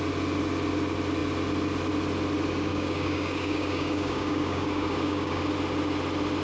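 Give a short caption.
EVO 360 Softline automatic car wash running its high-pressure spray bar onto the car: a steady pump drone with a hiss of spraying water, heard through the car's glass.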